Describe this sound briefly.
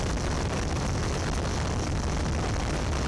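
Camera drone's motors and propellers buzzing steadily and loudly as the drone climbs, picked up by its onboard camera, with wind rushing over the microphone.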